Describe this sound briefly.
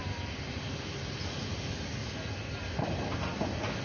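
Steady low rumble of a large vehicle running, with a faint steady hum and irregular low thumps.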